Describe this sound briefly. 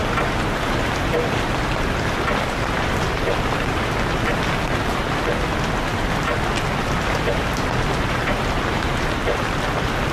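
Steady rain-like patter: an even hiss with many small ticks scattered throughout.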